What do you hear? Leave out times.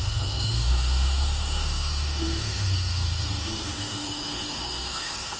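Xiaomi Mijia fuzz trimmer, a battery-powered fabric shaver, running with its motor and spinning blades making a steady high whir. It is pressed over pilled cloth, shaving off the fuzz.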